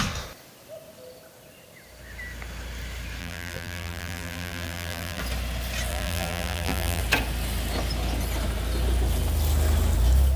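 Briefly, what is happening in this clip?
Songbirds chirping.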